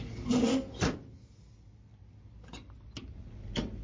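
Metal utility-body compartment door swung shut, with a rattle and then a sharp latching clack about a second in, followed by a few lighter clicks.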